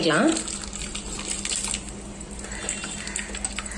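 A voice for the first half second, then faint scattered clinks and light handling sounds as boiled sweet corn kernels are tipped from a steel bowl into strained chicken stock.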